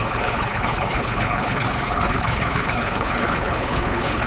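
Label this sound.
tractor engine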